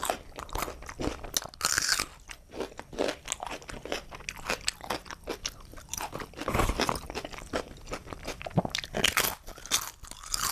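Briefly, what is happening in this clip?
A person chewing and crunching food close to the microphone: many crisp crunches, with a few louder bites.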